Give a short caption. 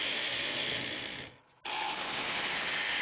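A turning tool cutting into the inside of a wooden bowl of sycamore glued up with iroko and oak, spinning on a lathe, as the bowl is hollowed out: a loud, steady hiss of shavings being peeled off. It breaks off in a few short gaps where the tool leaves the wood between passes.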